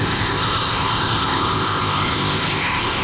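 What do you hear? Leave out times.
Electric hair clipper buzzing steadily as it trims hair over a comb.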